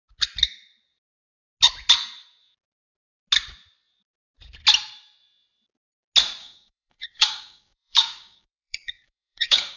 Short and sudden twisting of a glas opening against another one with a slightly smaller but fitting opening.
Possible use as fragments/sublayer in sounddesign.